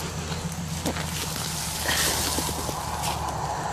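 Footsteps on a wood-chip mulch path with leaves brushing, a short burst of rustling about two seconds in, over a steady low hum.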